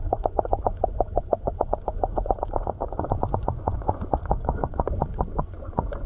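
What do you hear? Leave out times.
Muffled underwater sound picked up by a camera held below the surface while snorkelling: water moving around the microphone with a dense, fine crackle.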